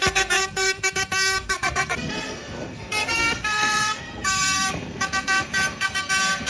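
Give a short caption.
Bus's telolet Basuri horn playing a tune.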